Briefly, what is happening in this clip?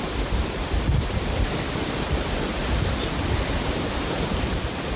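Wind blowing across the microphone.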